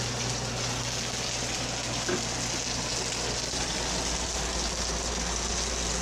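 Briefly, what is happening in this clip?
Whole trout frying in hot vegetable oil in a pan: a steady sizzle with a few faint crackles, over a steady low hum.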